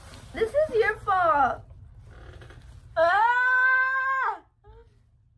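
A young woman's gagging, wordless vocal noises with a falling pitch as she spits a mouthful of chewed marshmallows into a plastic bag, then one long, high held cry about two and a half seconds in.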